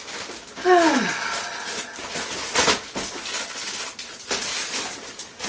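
Plastic wrapping rustling and crinkling as a photo print is unwrapped and handled, with scattered clicks, a sharp one about two and a half seconds in. About half a second in, a brief vocal sound falls in pitch.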